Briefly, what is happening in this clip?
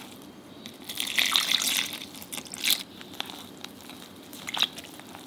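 Silicone spatula stirring and scraping a thick, floury cake batter in a glass mixing bowl, in irregular strokes.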